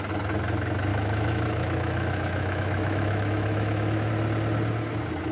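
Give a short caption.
Tractor diesel engine running while the tractor drives along.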